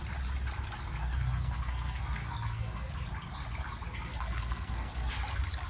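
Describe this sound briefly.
Steady trickling and splashing of water in a shallow eel tank, over a low rumble that swells at times.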